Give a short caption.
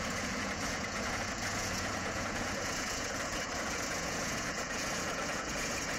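Shantui SD16E crawler bulldozer's diesel engine running steadily under load as the dozer pushes and spreads soil.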